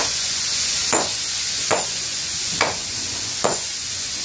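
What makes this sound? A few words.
rock drill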